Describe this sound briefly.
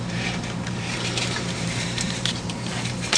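A low steady hum.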